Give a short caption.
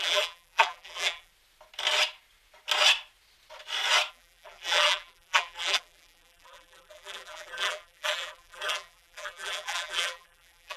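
Triangular saw file rasping across the teeth of a saw blade clamped in a wooden saw vise: sharpening the saw.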